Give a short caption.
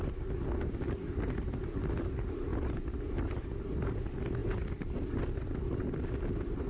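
Steady, loud wind noise buffeting the microphone of a camera carried on a racing bicycle at speed.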